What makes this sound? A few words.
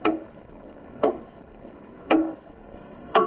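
clock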